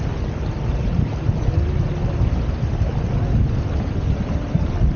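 Steady wind buffeting the microphone, with water rushing along the hulls of a Hobie Tiger F18 catamaran under sail.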